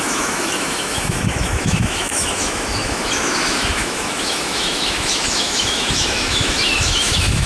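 Small birds chirping and twittering, mostly in the second half, over a steady outdoor hiss. A few low thumps on the microphone come about a second in and again near the end.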